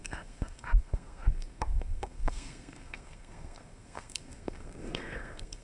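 Close-miked mouth sounds: an irregular string of sharp, wet clicks and smacks from the lips, with a few low thumps, the loudest about a second in.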